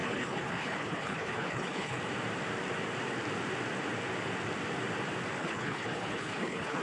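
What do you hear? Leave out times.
Heavy rain pouring down onto wet paving, a steady, dense rush of falling water.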